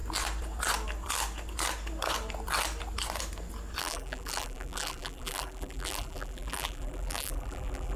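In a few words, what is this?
chewing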